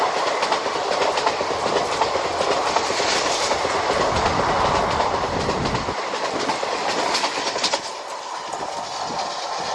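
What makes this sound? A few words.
passenger train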